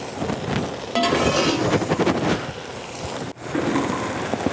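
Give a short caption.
A long spoon stirring and scraping grated ash gourd around a metal uruli pan, with clinks against the pan's side.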